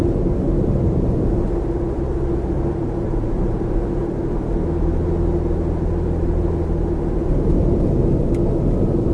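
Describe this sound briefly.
Steady low road and tyre rumble heard inside the cabin of a Lexus RX 450h at highway speed.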